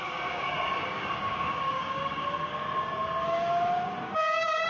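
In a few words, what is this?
electric train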